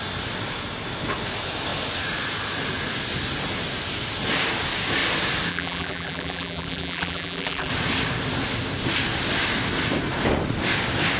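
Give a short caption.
Steam train running, heard from an open carriage window: a steady hiss of steam and rushing air.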